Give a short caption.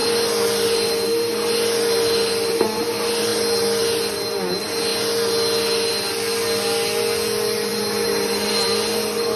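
Upright vacuum cleaner running on an area rug: a steady motor whine with a thin high tone above it over the rush of suction.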